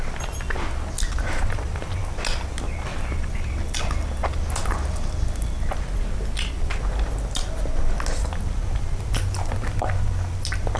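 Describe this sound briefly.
Close-miked chewing of rice and fish curry eaten by hand, with many sharp, wet mouth clicks and smacks scattered throughout.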